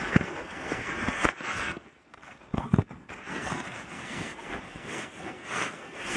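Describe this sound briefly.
Close, crinkly rustling and handling noise of nylon tent fabric and camping gear, with a few sharp knocks.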